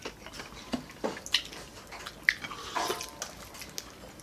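Several people eating close to the microphone: wet chewing and lip smacks with scattered short clicks.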